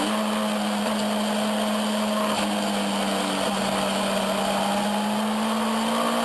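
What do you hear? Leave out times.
Caterham R400's engine at speed on track, heard from the open cockpit. Its note rises under acceleration and drops and steps as the car shifts gear and slows for corners, over steady wind rush.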